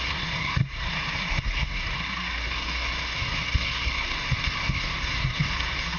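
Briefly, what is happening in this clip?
Modified 24 hp, 196cc GX200-type single-cylinder four-stroke kart engine running hard through the corners of a lap.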